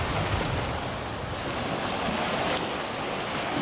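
Surf washing up on a sandy beach, a steady rushing noise, with wind buffeting the microphone in a low, uneven rumble.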